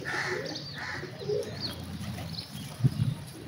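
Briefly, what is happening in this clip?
A flock of rock pigeons cooing.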